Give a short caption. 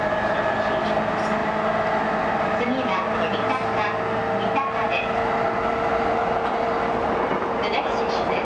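Running sound of a JR East E233-series motor car (MOHA E233) heard on board: the traction motors and inverter whine in several tones that climb slowly as the train gathers speed, over a steady rumble of wheels on rail.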